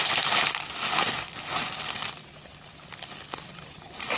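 Crinkly rustling and crunching close to the microphone, strongest in the first second and a half, then dying down to faint rustles with a couple of sharp ticks before picking up again near the end.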